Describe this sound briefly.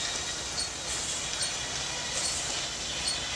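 Steady running of old show machinery.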